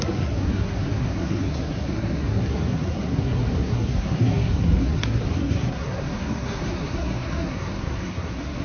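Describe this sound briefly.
Wind buffeting the microphone: a steady low rumble that rises and falls, with a few faint clicks.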